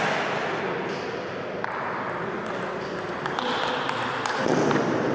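Table tennis rally: the celluloid ball clicks sharply off the bats and the table, a few separate hits, most of them in the second half, over steady background noise from the hall.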